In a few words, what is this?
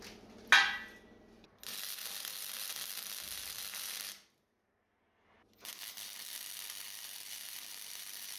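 welder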